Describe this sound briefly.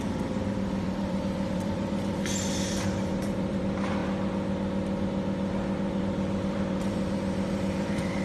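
Turntable pallet stretch wrapper running.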